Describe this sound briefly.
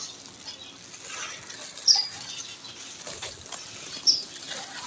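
Hands crumbling and rubbing a dry, gritty sand-and-cement mix with small stones, the grains crunching and trickling down.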